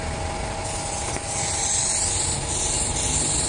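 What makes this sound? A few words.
machine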